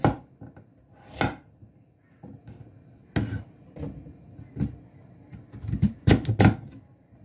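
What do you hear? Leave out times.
A cleaver chops pumpkin on a wooden cutting board, each stroke knocking on the board.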